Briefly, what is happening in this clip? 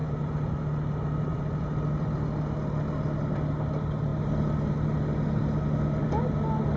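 Diesel engines of a timber crane and a Fendt tractor running steadily while logs are loaded, with a few sharp knocks of logs being handled.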